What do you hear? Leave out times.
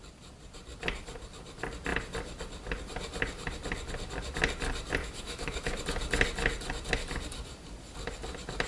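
Hand file rasping over the steel of a 1911 pistol slide clamped in a vise, in runs of quick, even strokes, to fit a sight snugly.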